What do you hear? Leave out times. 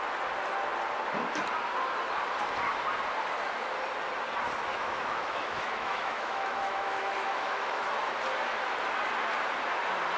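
Steady busy-street ambience: a murmur of distant voices mixed with traffic noise.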